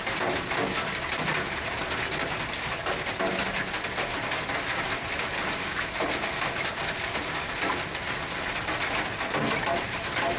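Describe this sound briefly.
Rain falling on a tin roof: a steady hiss with irregular louder drops striking the metal.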